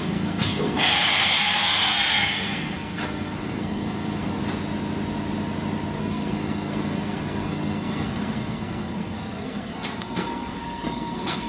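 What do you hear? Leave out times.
Bridgeport VMC 800/30 XP2 CNC vertical machining center running a tool change: a steady hum with a faint high tone and light clicks.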